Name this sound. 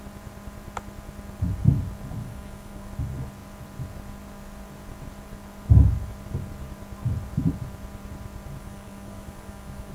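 thumps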